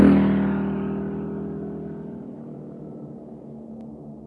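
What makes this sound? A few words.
siren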